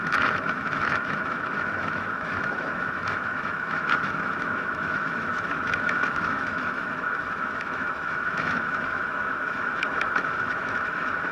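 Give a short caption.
Steady rushing wind and tyre noise from a road bike coasting fast downhill, picked up by an action camera riding on the bike, with a high steady hum in it. A handful of short sharp knocks break through.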